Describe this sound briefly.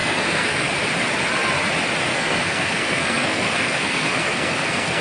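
A tall waterfall pouring into its plunge pool, with a small cascade running over rocks close by: a steady, even rush of water.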